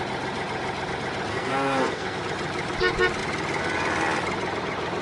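A small engine running steadily, with two quick horn toots a little past halfway. A short rising-and-falling call sounds about one and a half seconds in.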